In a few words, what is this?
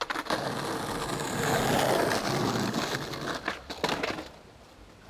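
skateboard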